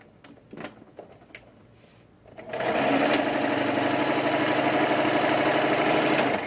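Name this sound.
sewing machine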